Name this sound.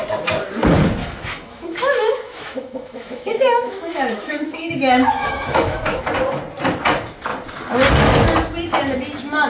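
stall door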